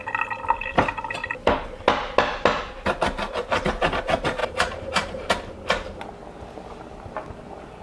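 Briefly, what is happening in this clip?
Kitchen knife striking a bamboo cutting board: sharp, irregular chops as a rock crab is cut into pieces.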